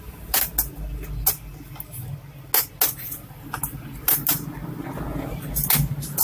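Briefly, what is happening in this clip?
Sharp plastic clicks and snaps, about a dozen spread irregularly, as the keyboard's retaining latches on an Acer Aspire 4752 laptop are pried free.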